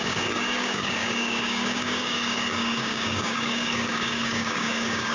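Electric hand mixer running steadily on its lowest speed, its beaters working cake batter in a plastic bowl.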